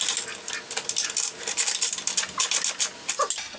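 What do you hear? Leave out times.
Scattered metallic clinks and knocks as the sheet-metal shroud of a Briggs & Stratton mower engine is set in place and handled.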